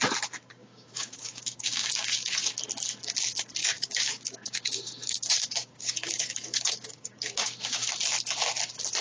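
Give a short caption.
Foil wrapper of a Topps Chrome trading-card pack being torn open and crinkled, with the cards rustling as they are handled: irregular crackling rustles with brief pauses.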